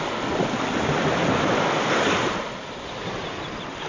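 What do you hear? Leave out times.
Small waves breaking and washing up a sandy beach.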